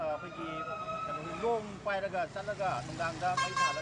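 Vehicle horns on a busy street over a man talking: one held for about a second and a half, then a short, loud blast near the end.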